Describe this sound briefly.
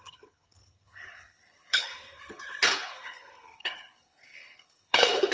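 A steel ladle clinking a few times against a stainless steel pot of sugar syrup.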